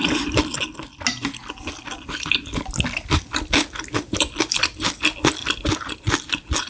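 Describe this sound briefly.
Close-miked chewing and slurping of spicy malatang noodles and vegetables: wet, crunchy mouth sounds.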